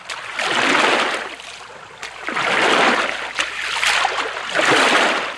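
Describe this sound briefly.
Rowboat moving through water.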